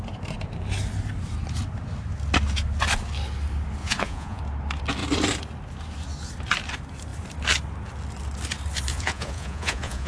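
An alloy car wheel being pulled off the hub and lug studs: a scatter of short metallic clicks, scrapes and knocks over a steady low rumble.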